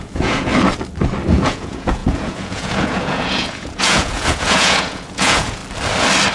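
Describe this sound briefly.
New white sponge soaked with liquid-soap foam being squeezed and worked by gloved hands in a basin of suds: irregular wet squelches with some hiss and crackle from the foam.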